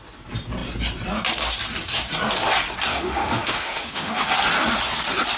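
Pugs rummaging through a blanket on a wooden floor: loud rustling and scrabbling that starts about one and a half seconds in, with the dogs whining and vocalising.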